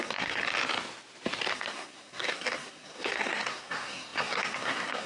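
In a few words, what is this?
rustling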